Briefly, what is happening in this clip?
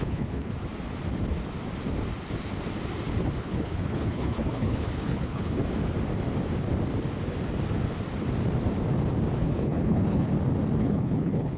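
Ocean surf breaking and washing over a rocky shore, with wind buffeting the microphone in a steady low rumble.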